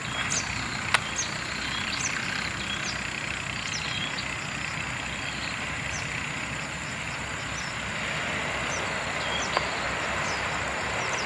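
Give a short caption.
Trackside ambience.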